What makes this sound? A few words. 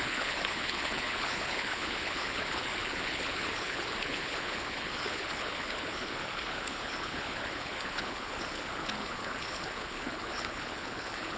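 creek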